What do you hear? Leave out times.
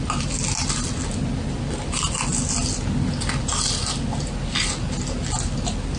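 Close-miked biting and chewing of crunchy churros: a long run of crisp crunches and crackles.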